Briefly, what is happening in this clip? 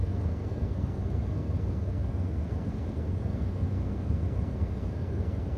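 Cessna Caravan's single PT6A turboprop engine and propeller heard from inside the cockpit on approach: a steady, unchanging drone, strongest low down, with a few faint thin whines above it.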